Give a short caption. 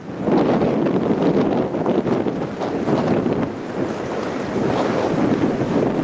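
Strong wind buffeting the camera microphone, with choppy sea beneath it.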